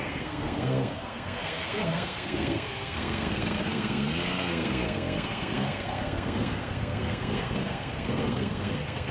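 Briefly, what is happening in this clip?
Off-road dirt bike engines revving up and down in repeated bursts as riders work their bikes up a steep rock section, with spectators' voices and shouts throughout.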